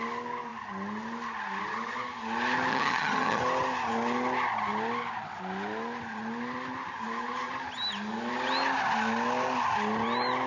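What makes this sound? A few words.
car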